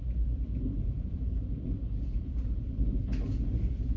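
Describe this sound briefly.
Low, steady rumble of a passenger train running, heard from inside the carriage, with occasional short clicks and knocks.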